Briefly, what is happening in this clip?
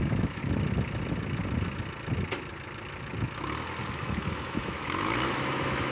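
Compact tractor's diesel engine running steadily while pulling a tine cultivator through dry soil.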